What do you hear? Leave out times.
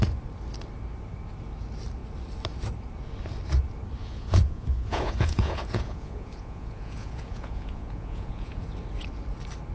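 Clear slime loaded with blue glitter being kneaded and stretched by hand: soft, sticky crackles and squelches, with a few louder clusters of pops scattered through.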